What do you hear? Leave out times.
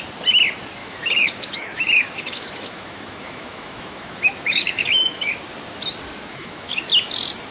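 Birds chirping and singing.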